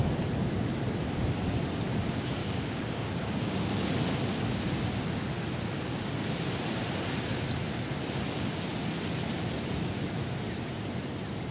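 Strong wind blowing through rainforest trees and foliage, a steady rushing that swells and eases in gusts.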